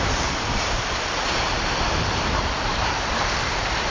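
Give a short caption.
Steady rush of rough surf breaking in an inlet, with gusty wind buffeting the microphone.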